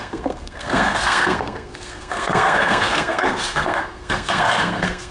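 Wooden outboard engine stand with no wheels being shoved across a concrete floor, its legs scraping and knocking in a series of uneven pushes, the loudest about two seconds in.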